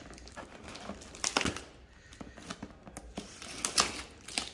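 Scissors cutting through brown packing tape along the seam of a cardboard box: irregular clicks, snips and crackling of tape, with two louder scrapes about one and a half seconds in and again about four seconds in.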